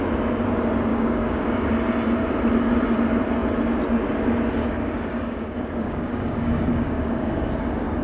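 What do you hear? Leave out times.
Jet airliner engine noise, a steady rumble with a constant low hum.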